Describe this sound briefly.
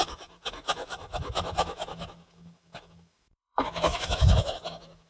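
Soft scratching and rustling of potting soil and dry leaf mulch as a gloved hand works fertilizer into a container.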